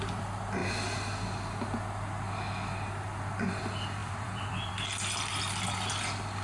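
Dark tanning liquid poured from a small bottle into a plastic lotion bottle: faint trickling, with a few light clicks and rattles as the plastic bottles and pump cap are handled.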